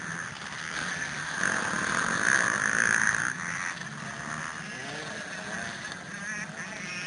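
Motocross bike engines running hard as riders race past on the track, the pitch rising and falling with throttle and gear changes; loudest about one to three seconds in.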